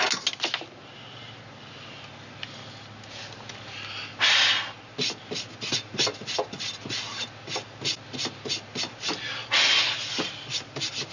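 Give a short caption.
Hands working at the generator's battery tray and handling packaging: scattered clicks, taps and rubbing.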